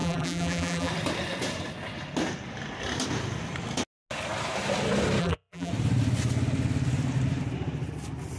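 Street traffic: a motor vehicle engine running close by, with a steady low hum that grows louder about five and a half seconds in, under scattered sharp clicks. The sound cuts out briefly twice.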